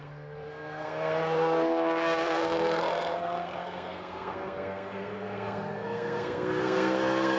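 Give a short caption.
BMW Z4 GT3's 4.4-litre V8 racing engine running hard, its pitch rising and falling through several accelerations and passes.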